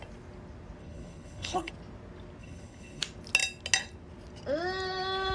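Kitchen scissors clicking and snipping a few times as they cut into a geoduck clam's shell. Near the end a long drawn-out whining vocal cry begins, rising briefly and then holding one pitch.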